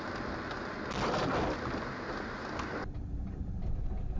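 Steady rushing road noise inside a moving vehicle, with a harsher, louder rush lasting about half a second about a second in. About three seconds in the sound changes abruptly, and a louder low rumble builds near the end.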